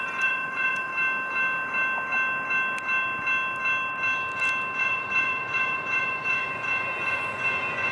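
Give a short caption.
Railroad crossing bells ring steadily in a regular pulse.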